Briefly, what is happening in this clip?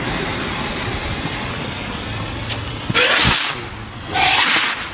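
Broekhoff Signalos Trueno y Luz signal rockets: lit fuses hiss steadily.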